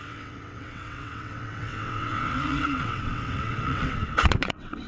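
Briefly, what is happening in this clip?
Sport motorcycle's engine pulling away and accelerating.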